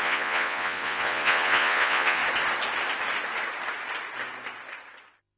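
Audience applauding: a dense patter of many hands clapping that thins out toward the end, then cuts off abruptly to silence about five seconds in.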